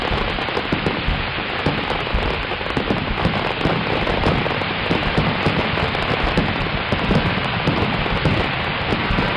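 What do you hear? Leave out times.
Fireworks display: a dense, continuous crackling of many shells bursting at once, with low booms mixed through it and no pause.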